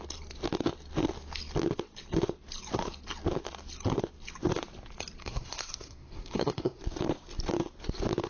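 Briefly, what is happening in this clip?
Hard clear ice being bitten and chewed.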